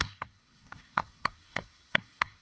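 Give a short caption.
Estwing camp hatchet chopping through an inch-and-a-half branch resting on a stump.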